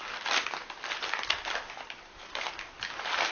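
Old yellowed newspaper crinkling and rustling as it is unwrapped by hand from around a small glass, crackling on and off with louder rustles about once a second.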